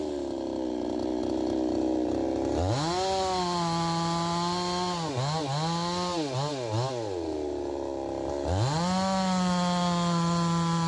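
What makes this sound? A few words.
chainsaw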